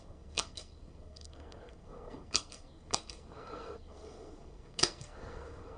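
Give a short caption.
Bonsai pruning scissors snipping twigs off a Chinese elm.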